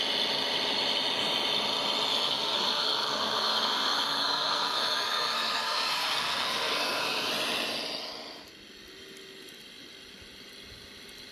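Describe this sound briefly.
Radio-controlled model Claas Xereon 5000 tractor driving and pushing through snow, with a steady high whine from its drive that rises and grows louder.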